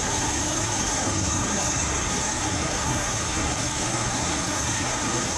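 Holden Astra AH's 1.8-litre four-cylinder petrol engine idling steadily under the open bonnet. It is running lean and still in open loop, with a vacuum leak behind the lean fault code P0170.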